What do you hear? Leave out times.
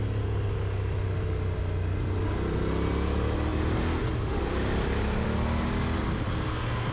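Honda NC750X's parallel-twin engine running under way, accelerating several times with its pitch climbing.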